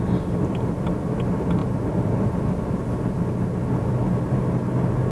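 Cabin noise inside a 2015 BMW X1 on the move: a steady low drone of its 2.0-litre petrol engine and road noise, with a few faint ticks.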